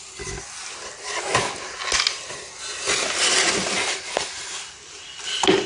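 Handling noise: rustling with three sharp clicks or taps, about two seconds in, just past four seconds, and near the end.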